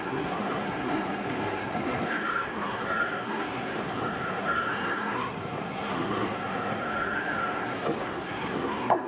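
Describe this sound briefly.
Carving knife paring a pine Dala horse blank: continuous scraping, crunchy cuts through the wood with squeaky tones, broken by a few sharp knocks.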